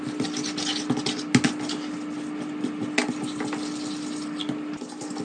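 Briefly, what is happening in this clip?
Dough being divided and shaped by hand on a silicone baking mat: a few light taps as a plastic bench scraper cuts the dough log against the mat, and soft rubbing as the pieces are rolled into balls, over a steady faint hum.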